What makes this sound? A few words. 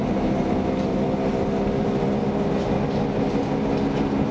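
bus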